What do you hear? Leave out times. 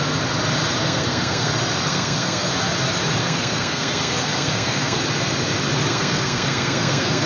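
Steady rushing background noise.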